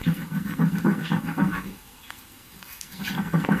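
A coin scratching the latex coating off a paper scratchcard in quick back-and-forth strokes, faint, pausing about two seconds in and starting again near the end.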